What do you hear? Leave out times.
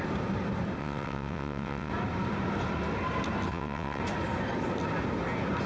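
Metra commuter train running at speed, heard from inside the cab car: a steady rumble of wheels on rail with a faint steady whine and occasional clicks over the track.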